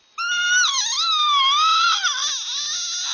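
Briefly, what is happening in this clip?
A baby's high-pitched squeals of delight.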